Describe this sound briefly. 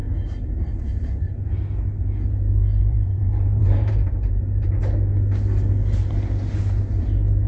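Passenger lift car travelling between floors: a steady low hum and rumble from the drive and the ride, with occasional light clicks and knocks from the car and shaft.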